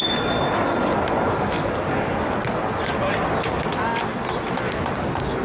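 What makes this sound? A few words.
referee whistle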